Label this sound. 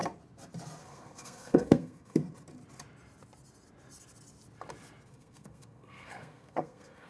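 oscillating tool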